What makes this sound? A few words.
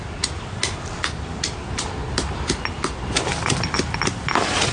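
mortar and pestle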